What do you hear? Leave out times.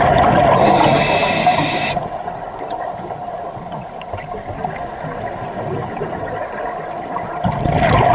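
Scuba diver breathing through a regulator underwater.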